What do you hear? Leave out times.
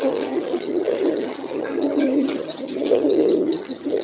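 Several fantail pigeons cooing in overlapping, rolling low phrases, with faint short high-pitched chirps recurring through it.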